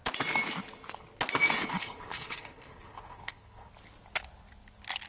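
Two pistol shots from an FN 509 Tactical 9 mm handgun, a little over a second apart, each followed by a short echo. A few faint clicks follow.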